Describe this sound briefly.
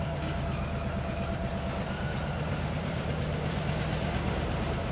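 EMD SW1200 switcher locomotive's 12-cylinder two-stroke diesel running steadily as it moves a string of loaded lumber flatcars at low speed. Wheels click over the rail joints.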